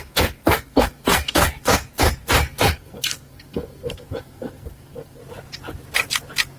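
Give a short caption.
A metal spanner clicking as it tightens nuts on bolts through wooden joints.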